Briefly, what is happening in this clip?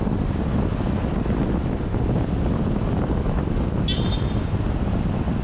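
Wind buffeting the microphone, a steady low rumble.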